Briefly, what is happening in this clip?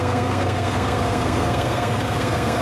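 EMD GP38-2 and GP40-2 diesel locomotives throttling up to switch the yard: a deep engine drone.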